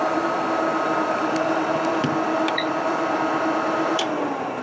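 Dell J727N 2700 W UPS humming steadily with a hiss, with a short high beep and a few clicks as its front-panel buttons are pressed. The hum stops with a click about four seconds in.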